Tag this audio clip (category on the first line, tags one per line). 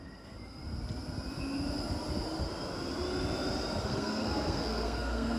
Sound effects > Vehicles
vehicle
tramway
tram
outside